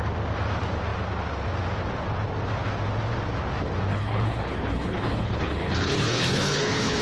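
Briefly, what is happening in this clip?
Car engines running hard at speed, their pitch climbing and dropping as they rev and change gear, over a heavy rush of wind and road noise.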